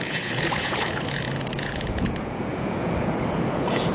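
Spinning reel's drag buzzing with a high whine and fast clicks as a hooked grass carp pulls line off, stopping about two and a half seconds in.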